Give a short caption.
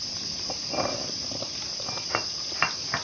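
A stone pestle knocks down again and again on whole spices on a flat grinding stone, a quick, uneven run of sharp stone-on-stone knocks. A steady high drone of insects runs underneath.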